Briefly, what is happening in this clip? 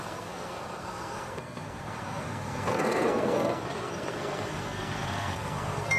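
Ride-on lawn tractor's engine running as it pushes snow with a front-mounted plow blade.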